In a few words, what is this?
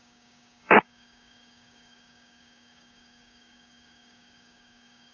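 aircraft intercom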